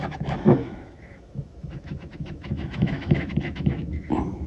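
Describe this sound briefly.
Close scratchy rustling as a rhinestone-covered dog figure and a squeeze tube of glue are handled.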